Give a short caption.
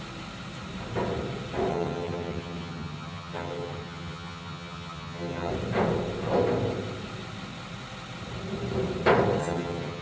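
Work truck's engine running as it pulls away down the street.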